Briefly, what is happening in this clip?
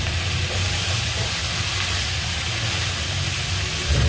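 Squash and long string beans stir-frying in a nonstick wok over a gas burner: a steady sizzle with a spatula stirring through the vegetables. There are a few low knocks.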